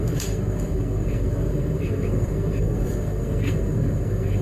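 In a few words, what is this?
paintbrush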